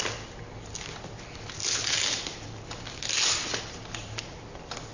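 Velcro straps inside a nylon rifle backpack being pulled open, two short rips about two and three and a half seconds in, amid light rustling of the pack's fabric and small knocks of gear being handled.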